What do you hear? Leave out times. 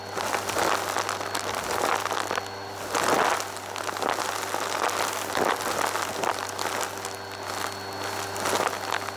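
Bissell Purple Helix vacuum running steadily through its open hose, with frequent irregular crackling and rattling as glitter, sequins, confetti and fluffy dirt are sucked up.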